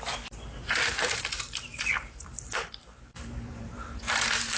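A perforated metal skimmer spoon scoops cooked biryani rice from the pot and tips it into a plastic tray: several short scrapes and rustles of metal and rice, the loudest about half a second in and near the end.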